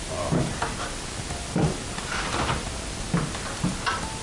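A few dull bumps and knocks, about five short separate ones, as a heavy cast-iron piano plate is lifted against a wall onto a wooden cleat.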